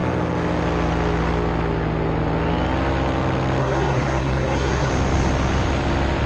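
Paramotor engine and propeller running steadily in flight, heard from the pilot's harness; the engine note dips slightly and then picks back up about one and a half to two and a half seconds in.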